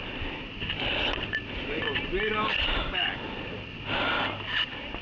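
A man breathing hard close to the microphone, with a few loud breathy exhales about a second or so apart, and light clicks in between.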